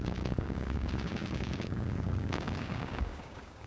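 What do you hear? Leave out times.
Gunfire: rapid machine-gun fire with single sharp shots cracking through.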